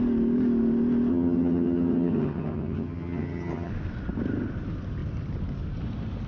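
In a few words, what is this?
ATV engine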